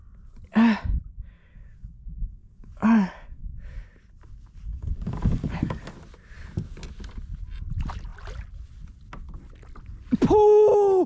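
A man's short strained exclamations, two of them about a second and three seconds in, with water and handling noise in between, then a loud, high-pitched excited shout near the end, followed by more excited yelling.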